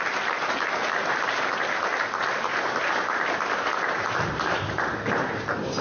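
Large audience applauding: dense, steady clapping from many people.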